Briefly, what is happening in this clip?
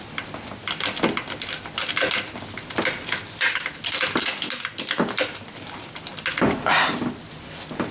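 Hand tools clinking, clicking and scraping on metal while a wrench works around the carburetor of a Saab V4 engine, in irregular bursts of sharp clicks with quieter gaps.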